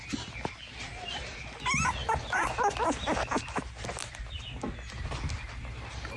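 Alaskan Klee Kai puppies, three to four weeks old, whining and yipping: a run of short, high calls between about two and four seconds in, with fainter whimpers around them.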